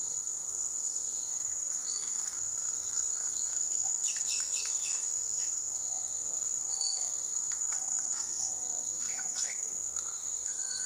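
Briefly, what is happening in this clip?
Outdoor ambience of a steady, high-pitched insect trill, likely crickets, that holds through the whole stretch, with scattered short bird chirps and calls over it, some coming in quick little series.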